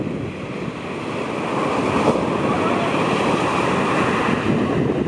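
Shorebreak waves breaking and surf washing up the beach, with wind buffeting the microphone; the surf grows louder about half a second in.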